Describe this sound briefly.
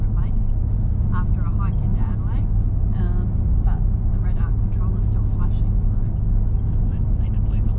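Steady low drone of a 4WD's engine and road noise heard from inside the cabin while driving.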